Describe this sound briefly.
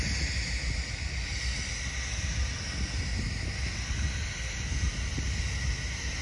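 GE Dash 9-44CW diesel locomotives idling: a steady low engine rumble under a constant fan-like hiss.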